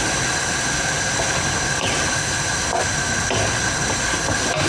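Chicken, tomato and spinach sauce simmering in a frying pan with a steady faint sizzle, while a wooden spoon stirs it. The spoon knocks against the pan a few times in the second half.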